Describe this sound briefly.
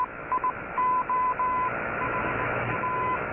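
A single beep tone of about 1 kHz keyed on and off in short and long elements, Morse code sent over the shortwave broadcast.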